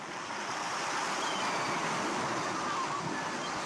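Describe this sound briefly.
Ocean surf fading in to a steady wash.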